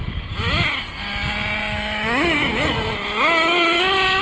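Electric motor and drivetrain of a Traxxas Slash RC truck whining, its pitch rising and falling with the throttle: held steady for about a second, swooping up, then climbing slowly near the end.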